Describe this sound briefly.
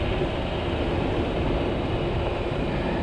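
Dualtron Spider electric scooter riding at about 45 km/h: a steady rush of wind and tyre-on-pavement noise, with a faint steady tone running through it.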